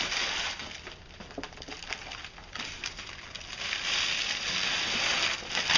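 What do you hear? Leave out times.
Thin protective plastic film being peeled off a clear plastic windshield and crumpled in the hand, crinkling and rustling in bursts with short lulls.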